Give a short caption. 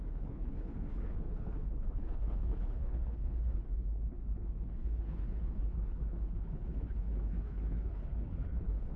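Lorry on the move, heard from its cab: a steady low rumble of engine and road noise that swells slightly now and then.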